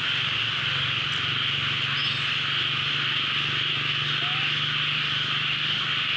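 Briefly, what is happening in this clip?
Steady high-pitched insect chorus, a continuous shrill drone, with a low steady hum underneath.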